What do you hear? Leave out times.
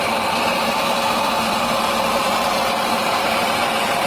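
An RC fire truck's machinery hums steadily.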